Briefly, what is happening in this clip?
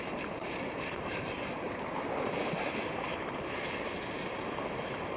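Kayaks being paddled on a river.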